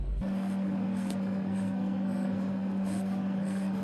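A steady low electrical hum that comes in about half a second in, with faint rubbing and a few light taps from hands handling a phone.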